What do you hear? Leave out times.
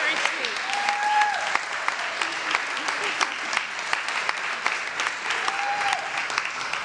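Congregation applauding steadily after a handbell piece.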